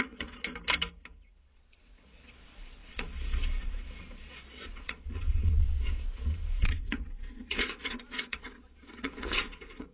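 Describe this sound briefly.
Loud noisy rumble with clatter picked up by a camera mounted on a soapbox car, as wind or the car's movement buffets the microphone.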